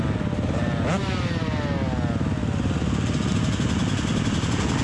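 Motocross bike engine at speed: the revs snap up sharply, then fall away slowly as the throttle is rolled off, twice, over a heavy low rumble.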